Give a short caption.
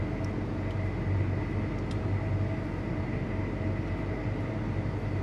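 Steady machine hum of a restaurant kitchen.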